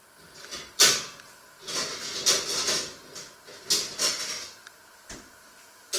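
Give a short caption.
Kitchen clatter from rummaging in a low cupboard: irregular knocks and rattles of cookware being moved, with rustling between them.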